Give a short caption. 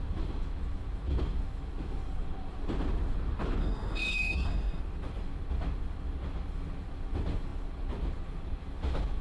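Inside the Nagara 3 series diesel railcar, slowing from about 55 km/h, with a steady low rumble and the wheels clacking irregularly over the joints of short jointed rail.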